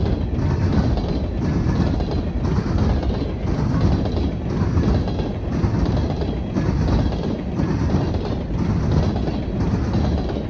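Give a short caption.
Freight train of aluminum coal hopper cars rolling past close by, the steel wheels clacking over rail joints in a steady, even rhythm.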